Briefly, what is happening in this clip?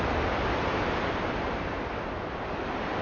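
Fighter jets' engine noise dying away after a flyby: a steady rushing rumble with no distinct tones, slowly fading.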